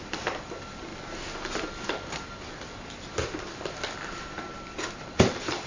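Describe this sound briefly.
Packaging rustled and crinkled inside a cardboard box as items are lifted out, in several bursts of crackles and clicks.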